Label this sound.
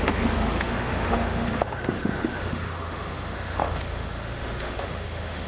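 car engine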